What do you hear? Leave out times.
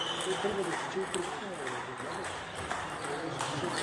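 Background chatter of voices in a large sports hall, with scattered faint clicks of table tennis balls on bats and tables.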